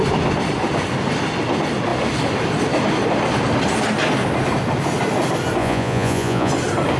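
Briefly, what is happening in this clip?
Long container freight train passing, its wagon wheels clattering over the rail joints in a steady run of clacks.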